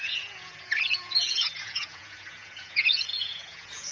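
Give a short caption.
Cockatoo calling.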